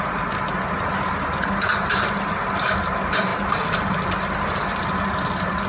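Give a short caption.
Steel spoon stirring and scraping popcorn kernels in butter and oil around a stainless steel kadai, the kernels clicking against the metal.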